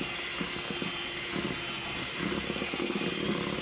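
Old electric hand mixer running steadily, its beaters whipping eggs and sugar toward the ribbon stage, with irregular knocking of the beaters against the plastic bowl.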